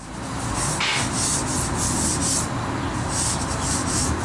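Drawing tool scratching on paper in short repeated strokes, several a second, with one louder scrape about a second in.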